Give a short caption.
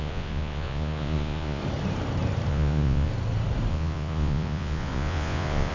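Steady road and traffic noise from a vehicle moving through traffic, with wind buffeting the microphone and a low rumble as the loudest part.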